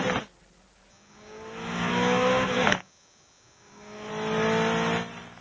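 Honda H22 engine of a drag-racing CRX revving up under acceleration in three short pulls, each fading in with its pitch rising and then cutting off abruptly into dead silence between them.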